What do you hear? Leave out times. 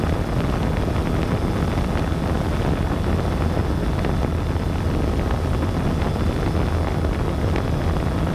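Multirotor drone's electric motors and propellers running steadily, heard from a camera carried on the drone, with wind buffeting the microphone.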